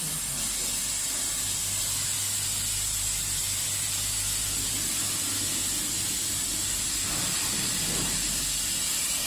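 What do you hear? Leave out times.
Large flatbed CO2 laser cutting machine running while it cuts 10 mm MDF: a steady hiss with a low hum and a faint high whine.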